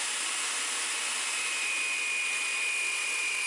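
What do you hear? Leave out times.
Central Machinery portable electric pipe threader's motor running as the die cuts threads onto a steel pipe.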